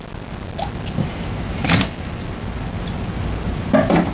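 Handling of a glass bottle: a few soft clicks, a brief hiss about two seconds in, and two sharp knocks near the end.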